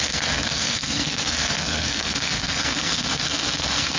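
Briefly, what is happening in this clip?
Fried rice (sinangag) sizzling steadily in a hot nonstick pan while a wooden spatula stirs and turns it, with light scraping and small clicks against the pan.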